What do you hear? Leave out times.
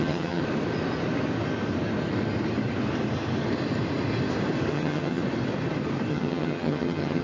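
Double-stack intermodal freight train's well cars rolling past.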